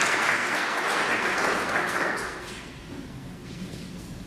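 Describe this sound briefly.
Audience applauding.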